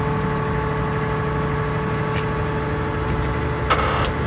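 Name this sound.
paver engine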